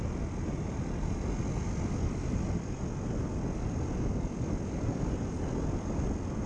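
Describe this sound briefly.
Wind rushing over the microphone of a moving scooter, with the scooter's engine running steadily underneath. The level stays even, with no sudden events.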